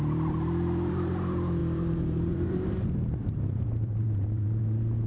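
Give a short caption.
Ford Capri engine through a custom stainless steel exhaust, heard close to the tailpipe as the car pulls away.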